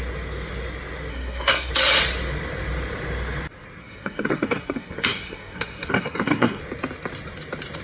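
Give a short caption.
Hand beater mixing custard and cream in a bowl: irregular clinking and tapping of the metal beater against the bowl.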